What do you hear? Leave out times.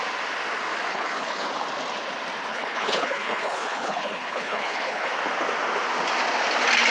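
Road traffic passing on a multi-lane street: a steady hiss of tyres and engines.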